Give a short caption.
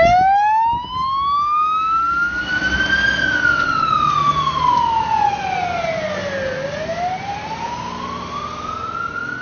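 Fire truck siren on a slow wail.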